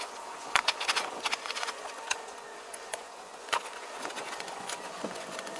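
Hand digging in soil: a trowel scraping dirt, then a spade chopping into the ground, heard as irregular sharp scrapes and clicks, the loudest about a half and three and a half seconds in.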